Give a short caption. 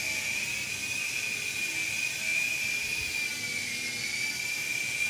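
S113G micro remote-control helicopter in flight: a steady high whine from its electric motors with rotor hiss, wavering a little in pitch as it manoeuvres.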